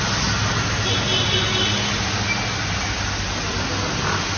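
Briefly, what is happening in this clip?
Street ambience.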